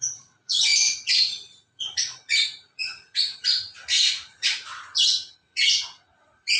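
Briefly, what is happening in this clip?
Caged lovebirds calling: a long run of short, high chirps in quick clusters.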